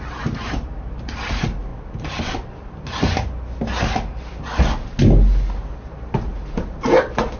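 Shrink-wrapped cardboard trading-card boxes sliding and rubbing against each other as one is pulled from a stack and handled in gloved hands, in a string of irregular scraping strokes. A dull bump comes about five seconds in.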